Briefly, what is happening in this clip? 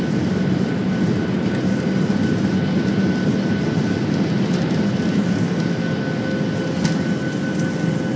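Cabin noise of a Boeing 737 on its takeoff roll: the jet engines at takeoff power make a loud, steady rumble with a constant whine in it. A few faint clicks come in the later part.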